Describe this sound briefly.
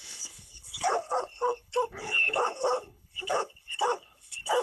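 Caged hunting hounds howling and barking excitedly at feeding time.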